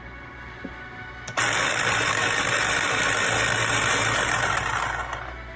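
Small electric food chopper switched on about one and a half seconds in, its motor running as the blade blends a liquid mango-jalapeño sauce for about four seconds, then winding down near the end.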